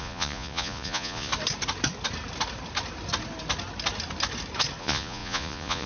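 Southern Cross hit-and-miss stationary engine running, with a low rumble under sharp mechanical clicks. The clicks come about three times a second, a little unevenly.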